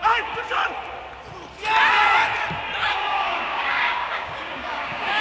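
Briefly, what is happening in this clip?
Footballers shouting across an empty stadium, with the thud of a football being kicked now and then.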